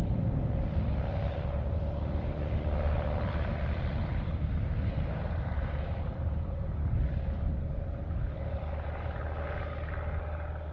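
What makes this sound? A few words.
aircraft engine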